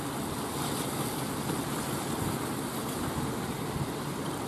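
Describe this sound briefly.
Rough sea surf and wind, a steady rushing noise with wind buffeting the microphone.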